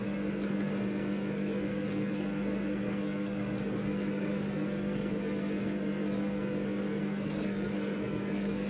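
Microwave oven running with a steady hum while heating food. Faint rustling of a sweatshirt being pulled on sits on top.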